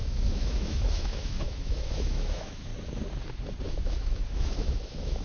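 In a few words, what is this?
snowboard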